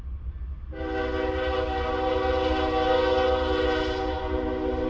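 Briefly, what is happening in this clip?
Freight locomotive's multi-note air horn sounding a long blast, a short one and another long one, the close of the long-long-short-long grade-crossing signal. A steady low rumble runs underneath.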